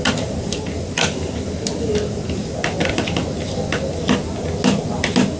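Scattered sharp clicks and taps from hands working wires into the screw terminals of a plastic magnetic contactor, with a few louder knocks about a second in and near the end.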